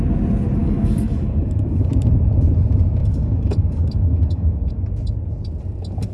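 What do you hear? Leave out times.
Car interior noise while driving.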